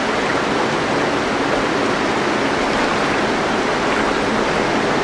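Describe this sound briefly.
Steady rush of river water running over a rocky riffle.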